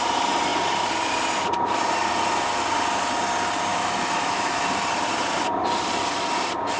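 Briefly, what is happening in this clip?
Cordless drill spinning a sanding disc against a walnut-shell-and-resin cylinder turning on a wood lathe: a steady motor whine under a rough sanding hiss.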